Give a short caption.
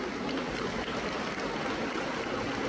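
Continuous splashing of pool water as several bottlenose dolphins, head-down in the water, beat their raised tail flukes at the surface; a steady, even rush without pauses.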